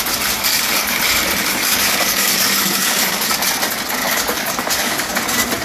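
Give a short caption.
Jean Schoenner 'Storkleg' spirit-fired live steam toy locomotive running with its cars on gauge 1 tinplate track: a steady, rapid mechanical clatter from its small steam cylinders and wheels on the rails.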